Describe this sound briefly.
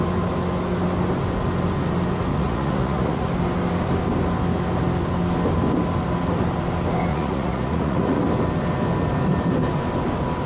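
Tobu 8000 series electric train running, heard from inside motor car MoHa 8270: a steady hum of traction motors and wheels with a steady whine.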